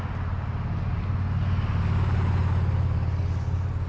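Road vehicle running past, a low engine hum with tyre noise that builds to its loudest a little past the middle and then eases off.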